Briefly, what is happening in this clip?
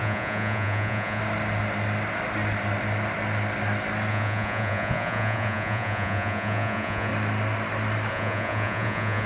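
Volvo Bv 202 tracked carrier's engine running steadily as the vehicle wades through deep mud and water, its pitch sagging and recovering slightly.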